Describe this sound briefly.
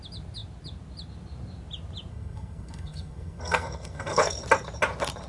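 Ducklings peeping in short, high chirps.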